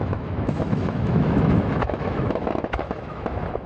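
Fireworks display: a dense run of crackling pops and sharp bangs over a low rumble, fading out at the very end.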